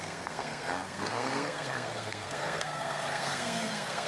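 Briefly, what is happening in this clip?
Engines of off-road UAZ 4x4s on oversized mud tyres running and revving as they drive through deep snow, the engine pitch rising and falling again and again.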